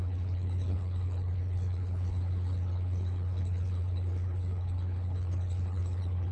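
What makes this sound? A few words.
truck engine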